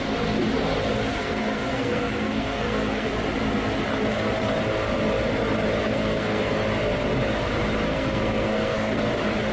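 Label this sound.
machine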